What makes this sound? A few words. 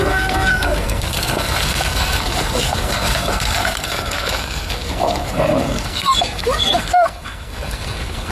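dog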